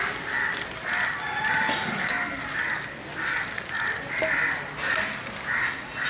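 A bird calling over and over, short calls about two a second. Under it is the soft rustle and occasional click of thick flattened rice being mixed by hand in a metal plate.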